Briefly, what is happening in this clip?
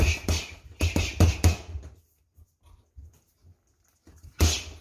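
Leather boxing gloves punching a hanging heavy bag.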